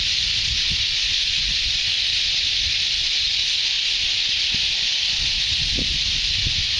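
A large flock of birds calling all at once, a steady, dense, high hissing din with no single call standing out, over a low rumble.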